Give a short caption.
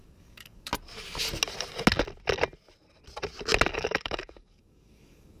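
Metal hand tools and small fasteners clicking and clinking against each other and the motorcycle's parts.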